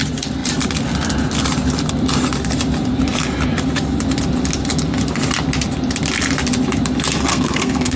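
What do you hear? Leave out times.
Plastic wrapper of a Panini Prizm basketball card pack crinkling and tearing as it is opened by hand, an irregular run of small crackles throughout.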